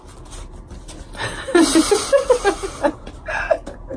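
Young woman laughing and sputtering breath through a face full of whipped cream just pushed into it from a paper plate. The outburst starts about one and a half seconds in, lasts about a second, and is followed by a short laugh.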